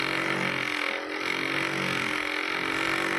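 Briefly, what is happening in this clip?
Electric grinder running with a rubber shock-absorber bushing pressed against its grinding wheel to trim it down. The motor's pitch wavers up and down as the pressure on the wheel changes.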